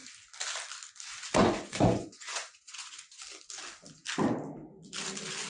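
Crinkling and rustling of a small plastic packet being handled and worked open, with packing noise from rummaging in a carton and one sharp knock about one and a half seconds in.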